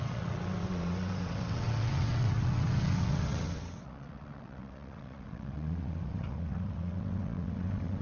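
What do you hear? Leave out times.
A motor running with a steady low hum and a strong hiss over it.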